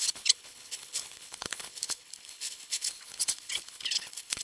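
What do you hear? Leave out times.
Irregular small metallic clicks and scrapes of a bolt being fiddled into the ignition switch mounting on a motorcycle, its thread refusing to catch.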